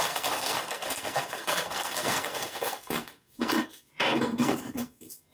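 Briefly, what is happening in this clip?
Plastic packaging rustling and crinkling as vacuum cleaner accessories are unwrapped, with irregular clatters and knocks of hard plastic parts being handled and set down.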